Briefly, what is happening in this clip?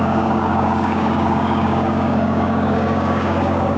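Fishing boat's engine running steadily, a low even hum.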